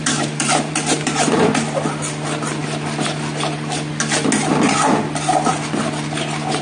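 Metal ladle stirring and scraping thick masala paste around an aluminium kadai, a quick irregular run of scrapes and taps against the pan, over a steady low hum.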